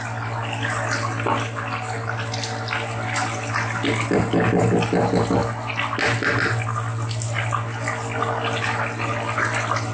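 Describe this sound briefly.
A pan of vegetable pulao bubbling at the boil, its rice water still cooking off before the pot goes on dum.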